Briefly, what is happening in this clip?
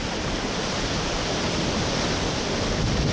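Ocean surf breaking and washing in over shallow water: a steady rush of waves and foam.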